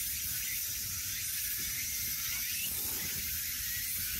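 Outdoor background: a steady high hiss with faint short rising chirps about once a second, over a low rumble.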